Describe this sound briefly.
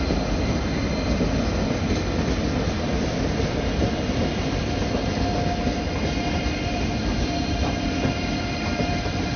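Deutsche Bahn ICE electric high-speed train rolling past, a steady rumble of wheels on rail with several thin whining tones held over it that fade in and out.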